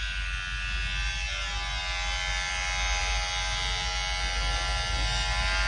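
Jupiter JP-809A electric hair clipper running with a steady whine, then cutting off with a click at the end as it is switched off.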